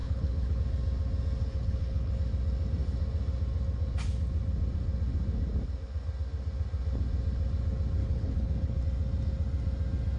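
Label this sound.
diesel locomotive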